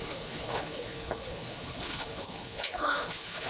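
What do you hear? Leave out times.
Shredded potato rösti frying on a hot griddle: a steady sizzle, with the scrape and stir of a spatula.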